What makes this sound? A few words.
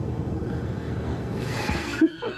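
laughter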